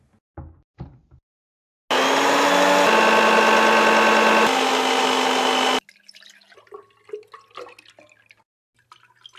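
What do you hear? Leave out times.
Electric blender motor running at speed in three separate bursts, each starting and stopping abruptly, with a steady whine over the churning.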